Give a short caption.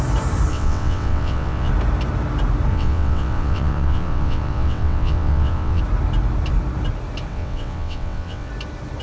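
Interior sound of a 1977 Lincoln Mark V's V8 on the move.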